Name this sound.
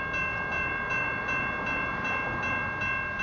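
crossing bell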